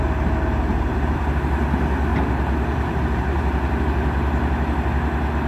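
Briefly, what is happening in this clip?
Tata Hitachi 200 excavator's diesel engine running steadily under load as the machine crawls backward off a trailer on its steel tracks. Sharp clanks come now and then.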